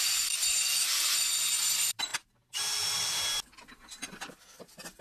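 A power tool cutting or grinding the end of a steel motorcycle axle: a steady abrasive hiss that cuts off about one and a half seconds in, returns briefly for about a second, then gives way to light scraping and clicking as the part is handled.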